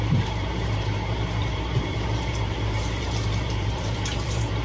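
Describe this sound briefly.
A large pan of chicken and vegetables steaming and sizzling softly on the stove, over a steady low hum.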